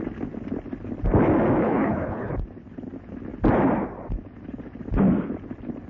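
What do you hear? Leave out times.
Four gunshots on an old film soundtrack, each with an echoing tail.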